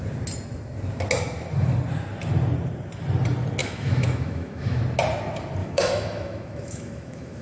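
Footsteps at a walking pace on a hard tiled floor, with several sharp clicks and knocks among them.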